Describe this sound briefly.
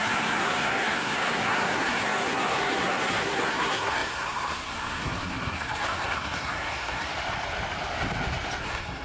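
Pakistan Railways passenger coaches rushing past at speed, the wheels running hard over the rails.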